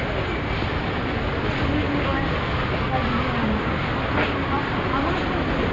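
Steady outdoor background noise on an old camcorder recording: a constant rush with faint voices in it.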